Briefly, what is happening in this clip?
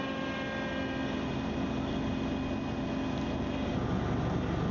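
Diesel engine of a rail track motor car running steadily with a low engine hum as the car moves slowly along the track.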